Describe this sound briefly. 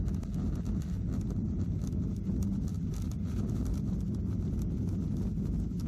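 Jet airliner's engines and rolling noise heard inside the cabin: a steady low rumble that grows gradually louder as the plane moves along the runway.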